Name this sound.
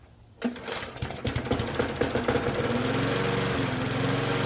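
lawn mower engine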